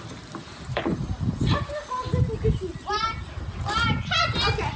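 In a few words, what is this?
children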